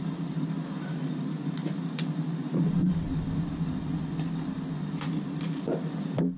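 Crown hot-water boiler running with a steady low hum, with a few light clicks. Two sharp knocks come about five and a half seconds in, and right after the second the hum cuts out suddenly.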